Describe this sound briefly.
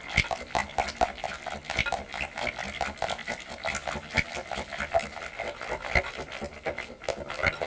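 Wire balloon whisk beating cream by hand in a glass bowl: a quick, steady run of clicks and taps as the wires strike the glass, with a wet slapping of the thickening cream.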